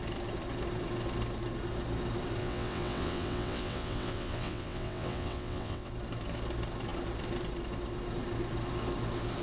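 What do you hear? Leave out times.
Plastics production-line machinery running steadily.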